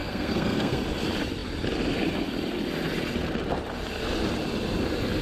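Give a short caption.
Wind rushing over the camera microphone and mountain bike tyres rolling over a dirt trail, a steady rumbling noise.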